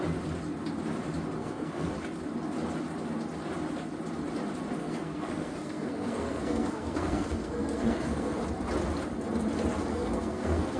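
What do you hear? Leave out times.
Beko dishwasher running.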